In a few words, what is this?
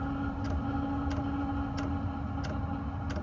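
fuel pump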